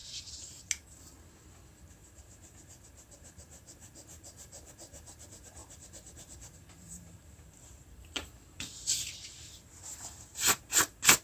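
A Clic stick eraser rubbing quickly back and forth on Strathmore drawing paper in a faint, even run of short strokes. A run of louder, sharper rubbing strokes comes near the end.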